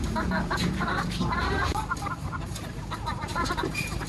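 Chickens clucking in short, irregular calls, over a steady low hum.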